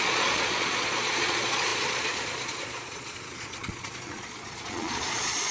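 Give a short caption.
Mahindra 575 DI SP Plus tractor's four-cylinder diesel engine running as its tipping trolley lifts.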